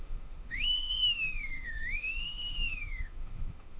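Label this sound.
whistling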